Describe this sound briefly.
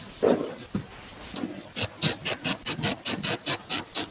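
Whiteboard eraser wiped quickly back and forth across a whiteboard, faint.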